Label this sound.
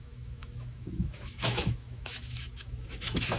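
paper rustling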